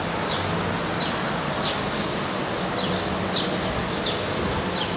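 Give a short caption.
Outdoor ambience: short high bird chirps repeating throughout over a low steady hum of distant traffic.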